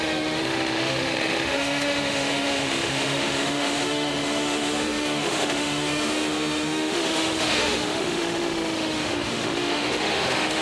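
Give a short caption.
Suzuki LTR 450 quad's single-cylinder four-stroke engine at full throttle, close up from on the quad, its pitch climbing and dropping back again and again as it accelerates and shifts through the gears.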